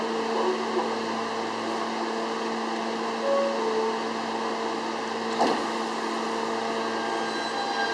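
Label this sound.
subway train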